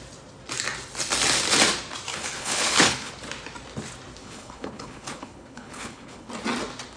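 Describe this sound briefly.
Crumpled kraft packing paper crinkling and rustling as hands dig through it in a cardboard box, along with the box's flaps being handled.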